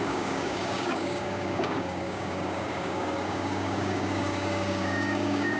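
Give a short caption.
Komatsu PC200 hydraulic excavator's diesel engine running steadily under working load.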